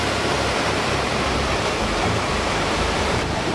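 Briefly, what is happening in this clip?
Loud, steady rushing of a waterfall in a narrow gorge, a dense wash of falling water with no pauses.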